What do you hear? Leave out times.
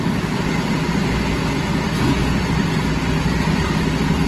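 Steady low mechanical hum, even throughout.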